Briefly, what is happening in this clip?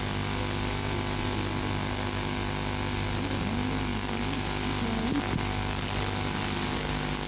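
Steady electrical hum and hiss of an old videotape soundtrack.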